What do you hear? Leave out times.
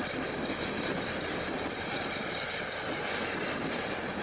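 Steady engine noise from a tugboat working alongside a large container ship, with wind on the microphone.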